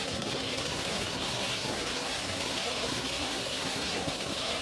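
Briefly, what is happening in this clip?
Hail and heavy rain pelting the roof and windshield of a moving vehicle, heard from inside the cabin over steady road noise. The sound is a dense, even patter that stays constant throughout.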